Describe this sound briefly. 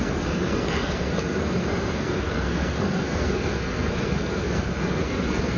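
Scania V8 truck engine running steadily, heard from inside the cab as the truck moves slowly. Cab air conditioning blows over it, with a few scattered clicks and knocks.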